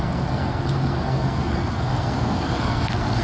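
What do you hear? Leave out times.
Steady wind and rain, with scattered sharp raindrop ticks and a low hum underneath.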